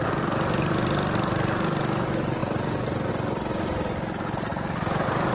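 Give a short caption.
Coleman BT200X mini bike's small single-cylinder engine running while riding, its pitch and loudness rising and falling as the throttle is opened and eased off.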